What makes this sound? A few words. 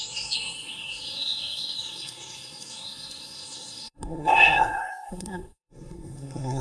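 cat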